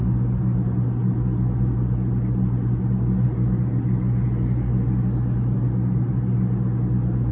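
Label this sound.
breathing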